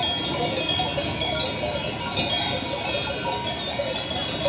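Many small bells on a grazing flock of sheep tinkling continuously, scattered jingles coming from all over the flock.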